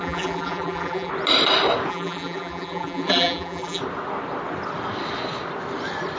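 Metal cutlery clinking against ceramic dinner plates: a quick double clink about one and a half seconds in and a single clink about a second and a half later.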